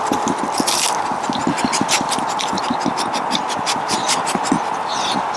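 Dry leaves and twigs on the forest floor crackling and rustling irregularly as dogs step and nose through the leaf litter.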